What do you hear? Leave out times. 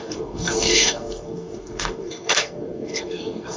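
Dry lasagna sheets being laid into a glass baking dish: three sharp clicks of stiff pasta tapping the glass, with a couple of brief rustles between.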